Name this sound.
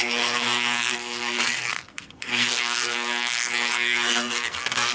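bulk eraser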